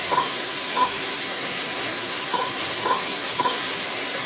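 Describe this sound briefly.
Phone keypad tones as a number is dialed: nine short beeps in three groups of three, with a pause after each group.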